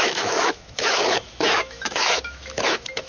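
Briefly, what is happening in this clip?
A steel hand trowel scraping and stirring Rapid Set Cement All repair mortar, freshly wetted, in a plastic mortar tub.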